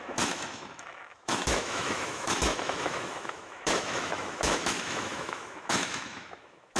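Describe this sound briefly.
Aerial fireworks going off: a quick, irregular string of sharp bangs from bursting shells.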